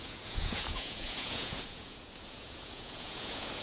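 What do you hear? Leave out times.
Irregular bursts of rustling and scraping from clothing and hands handling a small ice-fishing rod and a freshly caught roach, with a few sharp clicks.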